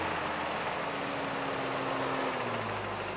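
Toyota 4Runner engine pulling under load up a muddy trail, its pitch holding steady and then easing off and fading about two and a half seconds in as the truck passes. Tyre noise churning through the ruts runs underneath.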